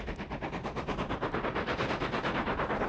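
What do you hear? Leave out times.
Southern Railway U class 2-6-0 steam locomotive 31806 working a passenger train toward the listener.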